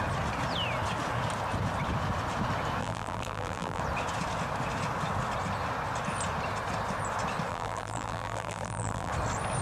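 A dressage horse's hooves on a sand arena, a steady run of soft hoofbeats as it works around the ring.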